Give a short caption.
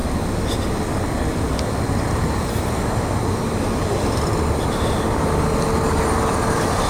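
Steady low rumble of a car moving slowly, heard from inside the car.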